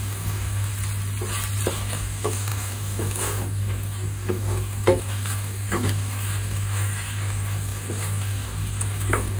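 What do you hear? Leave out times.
Macaroni with spinach and mushroom cream sizzling in a pan while a wooden spatula stirs it, with scattered scrapes and knocks against the pan.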